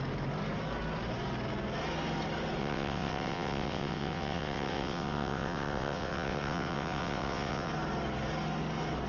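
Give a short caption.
Tractor engine running while the tractor is driven.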